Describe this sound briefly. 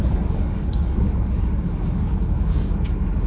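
Steady low rumble of a car running, heard from inside the cabin, with a few faint small clicks.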